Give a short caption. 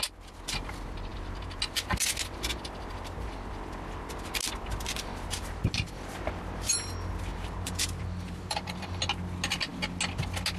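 Scattered metal clicks and clinks as the steel blades of a pair of loppers are fitted together and the pivot nut is tightened with an open-end wrench, over a low steady hum.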